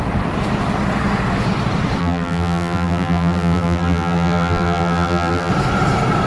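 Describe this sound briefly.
Engine and road noise of a moving double-decker sightseeing bus heard from its open top deck, with a steady low rumble.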